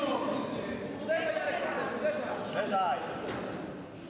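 Men's voices shouting, the words unclear, echoing in a large sports hall, with louder calls about one and a half seconds in and again near three seconds.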